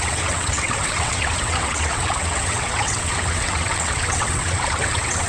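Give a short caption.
Spring-fed stream water flowing steadily, an even hiss with a low rumble underneath.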